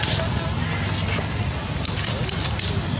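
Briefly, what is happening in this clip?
Outdoor ambience: a steady low rumble with scattered light clicks and rustles, and a few faint, brief calls.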